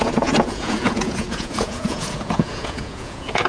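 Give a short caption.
Plastic air filter housing of a Toyota Yaris being handled and refitted by hand: rustling and scraping of plastic parts with many irregular clicks and knocks, and a few sharper isolated clicks later on.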